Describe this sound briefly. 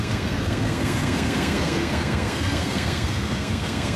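Freight train cars, including covered hoppers, rolling past close by: a steady rumble of steel wheels on the rails, with scattered clicks and clanks as the wheels cross the rail joints.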